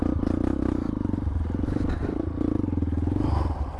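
Single-cylinder engine of a trail motorcycle revving hard under heavy throttle, with brief dips in revs, as the bike climbs a steep, slippery mud slope.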